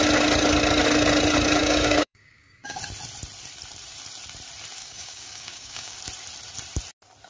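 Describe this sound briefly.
An electric mini food chopper's motor whirring loudly.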